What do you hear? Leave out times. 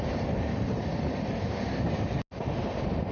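Indian Railways express train running at speed, heard from an open coach door: a steady, loud rumble of wheels on the rails.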